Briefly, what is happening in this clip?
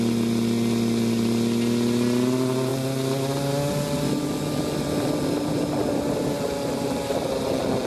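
Homemade R/C tricopter's electric motors and propellers running close to the onboard camera, giving a steady pitched hum.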